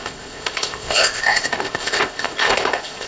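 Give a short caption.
Irregular taps, clicks and clinks of hand work at a stained glass bench: pieces of glass and tools being picked up, set down and knocked together.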